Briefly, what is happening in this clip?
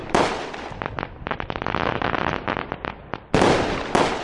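Fireworks display: aerial shells and comets bursting in rapid, overlapping volleys of bangs and crackles.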